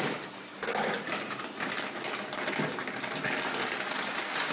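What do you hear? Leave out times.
Plastic fish-transport bag crinkling and crackling as it is handled.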